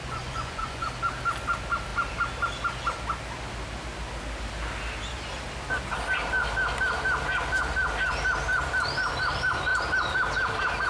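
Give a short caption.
Male blue-crowned trogon singing.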